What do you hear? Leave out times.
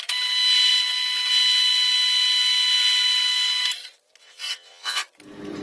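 Pillar drill boring bolt holes through a welded steel riser block.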